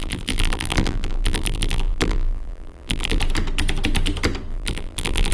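Typing on a Vortex TAB75 mechanical keyboard with clicky Cherry MX Blue switches: quick runs of keystrokes, with a short pause about two seconds in.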